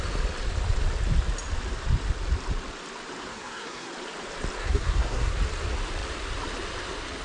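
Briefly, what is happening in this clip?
Stream water running steadily over rocks, a continuous rush.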